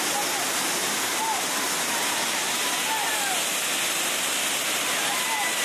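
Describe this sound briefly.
Waterfall in full spate with rainy-season floodwater, a loud, steady rush of falling water.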